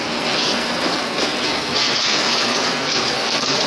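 A large sheet of calligraphy paper rustling as it is handled, lifted and pressed flat against a shelf to hang it, in several brief, irregular rushes.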